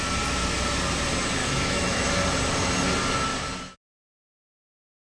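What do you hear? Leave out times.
Liquid butane rushing through a just-opened valve and lines of a closed-loop extractor: a steady hiss with a faint thin whistle that grows slightly louder.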